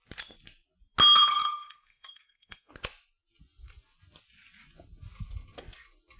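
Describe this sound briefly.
Metal tools and car parts clinking and knocking during work under a car.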